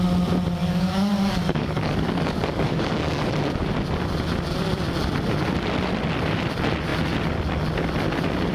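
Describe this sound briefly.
Radio-controlled model aircraft's motor running steadily, heard close up from a camera mounted on the aircraft, its pitch wavering slightly with throttle changes.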